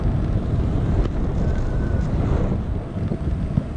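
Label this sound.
wind noise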